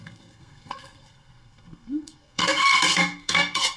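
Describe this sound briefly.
Precooked pozole hominy and its cooking water poured from a pot into a pot of broth.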